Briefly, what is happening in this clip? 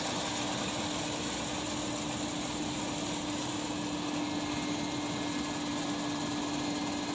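Claas combine harvester running at working speed while cutting cereal: its diesel engine and threshing machinery make a steady, unbroken mechanical drone with a constant low hum.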